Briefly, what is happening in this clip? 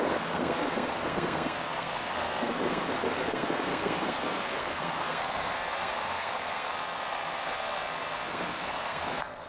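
Water rushing steadily through the sluice gates of a weir.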